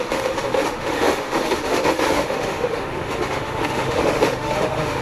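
Trail motorcycle engine running steadily under way on a rough dirt road, with a dense rough noise of riding over it.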